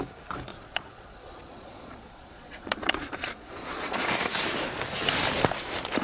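Rustling and crackling: a few sharp ticks at first, then a denser run of cracks and rustling from about two and a half seconds in. A faint steady high whine runs through the first half.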